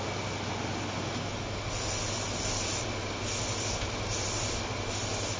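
Aerosol spray-paint can spraying in five short hissing bursts, starting about one and a half seconds in. Before that there is only a faint rubbing over a low steady hum, as sawdust is brushed off wood by hand.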